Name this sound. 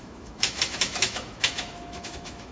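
keyboard typing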